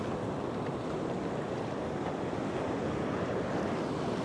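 Ocean surf breaking and washing through the shallows, a steady rush of water.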